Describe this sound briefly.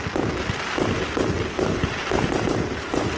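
Fireworks display: a rapid string of sharp bangs from bursting shells over a dense crackle.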